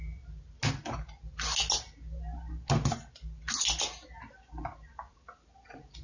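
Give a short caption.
Spring-loaded desoldering pump being cocked and fired again and again to suck solder out of a motherboard's through-holes: about a dozen sharp snaps and clicks.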